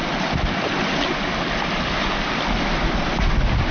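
Steady rush of river rapids running over rocks, with a sharp knock about half a second in and a few more knocks near the end.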